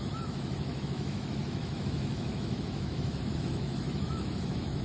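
Steady low rumbling noise, with a faint short chirp twice.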